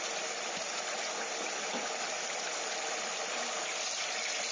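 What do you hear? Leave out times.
Onion-and-yogurt masala frying in oil in a pan, a steady sizzle as it is fried down.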